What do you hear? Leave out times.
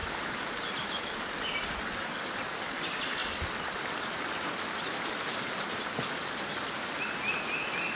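Outdoor ambience.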